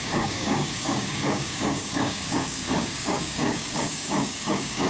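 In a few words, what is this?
steam locomotive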